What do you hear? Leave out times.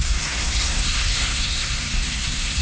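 Raw chicken sizzling in a hot, oiled non-stick pan.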